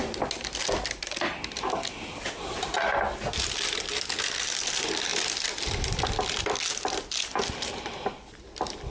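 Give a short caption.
Cauliflower-crust pizza being cut and served on baking parchment: a knife crunching through the crisp, browned crust and a metal server working under a slice, with the parchment crinkling. Irregular crackles throughout and a couple of dull knocks on the tray.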